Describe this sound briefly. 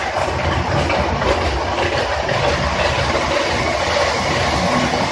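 HO scale model trains running on the layout: a steady rumbling whir of the locomotive motors and wheels on the track, with trains passing close by on the near double track.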